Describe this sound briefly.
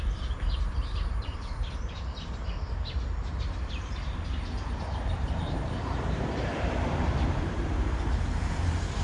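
Road traffic passing.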